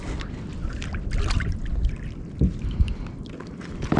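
Small tarakihi splashing at the water's surface beside a kayak as it is reeled in, then a few knocks as it is swung aboard, the loudest near the end.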